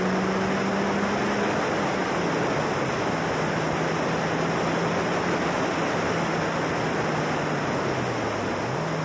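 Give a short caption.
Onboard sound of a Formula Silverstone single-seater's 1.6-litre Ford Duratec four-cylinder engine under heavy wind rush.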